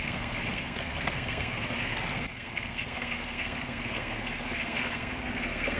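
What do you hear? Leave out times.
Outrigger fishing boat's engine running steadily at an even hum.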